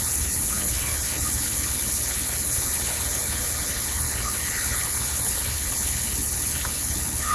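Thin beef sizzler steaks sizzling steadily on a hot Lodge cast iron griddle over a propane grill's burners, with a low hum underneath.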